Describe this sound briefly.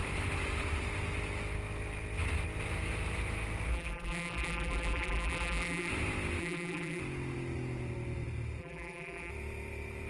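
Sport motorcycle engine running through a run of curves, its pitch rising and falling with the throttle over steady wind noise on the bike-mounted microphone.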